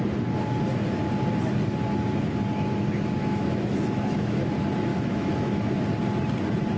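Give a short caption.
Cabin noise inside a Boeing 787-8 during the climb after takeoff: a steady rush of engine and airflow with a low hum. A thin whine holds level.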